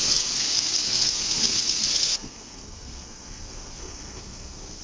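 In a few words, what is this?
rain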